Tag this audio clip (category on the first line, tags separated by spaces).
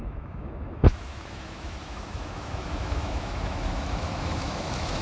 Soundscapes > Urban
bus passing